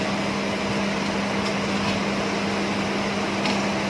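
Steady mechanical hum with a light hiss from a kitchen appliance or fan. Just before the end a stainless-steel lid is set onto a steel cooking pot with a couple of quick clinks.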